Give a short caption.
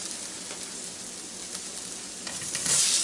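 Hash browns of potato, onion and sweet pepper sizzling in a Copper Chef square nonstick pan while a black slotted spatula stirs and scrapes them, with scattered clicks of the spatula on the pan.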